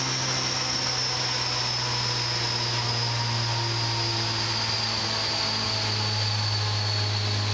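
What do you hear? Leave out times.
BMW Z3 race car's engine running on a chassis dyno, held at a steady speed on the rollers with a high whine above it.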